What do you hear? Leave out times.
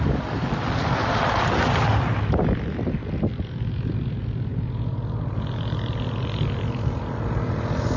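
A line of vehicles, SUVs among them, driving one after another past on a gravel road. Each engine swells and drops in pitch as it goes by, over a steady hiss of tyres on gravel.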